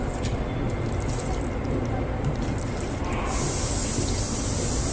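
Red silicone spatula stirring paneer cubes into thick gravy in a steel kadhai, soft and low, with a few faint ticks. A steady hiss comes in about three and a half seconds in.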